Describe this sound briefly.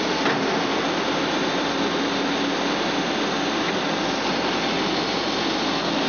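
Forway WS65 skid steer loader's engine running steadily as the machine drives about and works its bucket.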